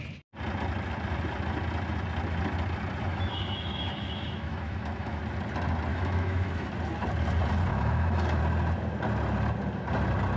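Sonalika DI 50 tractor's diesel engine running under load as it pulls a fully loaded sand trolley, growing louder from about five and a half seconds in as it comes closer. The sound cuts out for a moment just after the start, and a brief high-pitched tone sounds about three seconds in.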